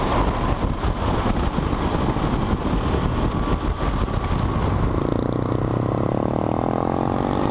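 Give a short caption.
Motorcycle engine running at road speed under steady wind rush on the microphone.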